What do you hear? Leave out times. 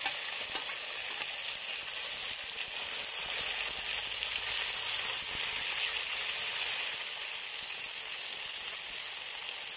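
Beef strips sizzling as they fry in hot oil in a kazan.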